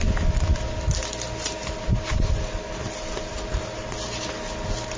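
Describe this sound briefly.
Toy packaging being handled: a plastic bag and paper instruction sheets crinkling and rustling, with irregular taps and clicks, over a faint steady hum.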